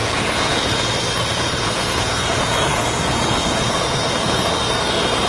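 Märklin model train running on its track, heard from a camera riding on one of its wagons: a steady whirring of motor and wheels with a high whine over it.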